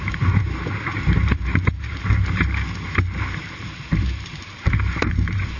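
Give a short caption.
Whitewater rushing and splashing around an open canoe running a river rapid, with water slapping the hull and paddle strokes.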